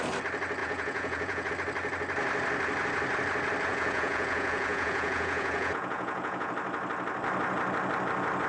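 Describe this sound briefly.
Pragati automatic wire nail making machine running at speed: a fast, even mechanical clatter from its repeated strokes. The sound changes abruptly several times.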